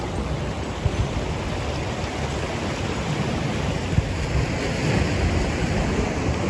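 Steady wash of surf breaking over a boulder shore, with wind buffeting the microphone.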